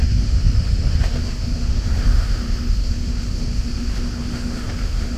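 Seaside ambience: a steady low rumble with a faint motor hum in the middle, and a short chirp near the end.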